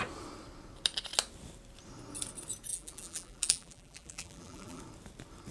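Light plastic clicks, ticks and scrapes of a stylus pen being handled as its battery goes in and its screw-threaded barrel is twisted shut.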